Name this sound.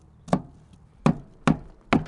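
knife chopping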